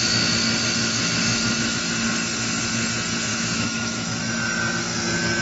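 Mini-split outdoor unit running with a steady low hum as its compressor works while an undercharged system is topped up with refrigerant. A faint higher whine joins about four seconds in.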